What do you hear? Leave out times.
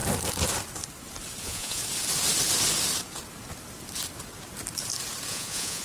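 Fingers pressing and poking into a tub of glitter slime, making sticky crackling and clicking sounds.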